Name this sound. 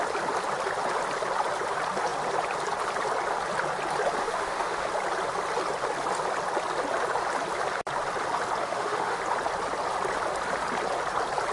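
river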